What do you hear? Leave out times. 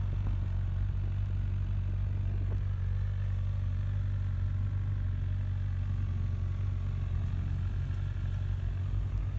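2018 Honda CB1000R's 998 cc inline-four engine idling steadily, with no revving.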